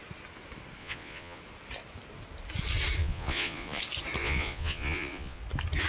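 Heavy, breathy exhalations of a person scrambling up wet rock, with a few sharp scrapes and knocks and low rumbles on the microphone, starting about two seconds in.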